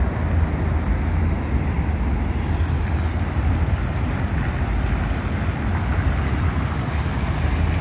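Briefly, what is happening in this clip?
Road traffic on a busy city street.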